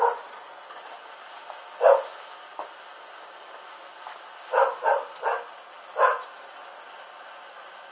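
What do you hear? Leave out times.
A dog barking in short bursts.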